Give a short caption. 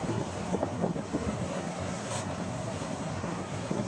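Small boat's engine running steadily, with wind buffeting the microphone.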